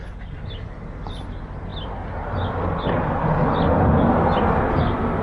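A small bird chirping steadily, short high chirps about two to three a second, with a soft rushing noise swelling underneath from about halfway through.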